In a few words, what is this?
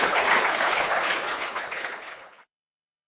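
applause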